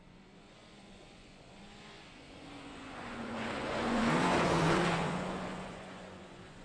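Subaru Impreza hatchback's flat-four engine passing close by at speed: its note climbs as the car approaches, drops in pitch as it goes by about halfway through, loudest there together with the rush of tyres on the icy, sanded track, then fades away.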